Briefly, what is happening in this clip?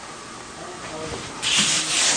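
Hands brushing flour over fresh pasta dough sheets and rubbing them against a floured wooden counter as the sheets are folded.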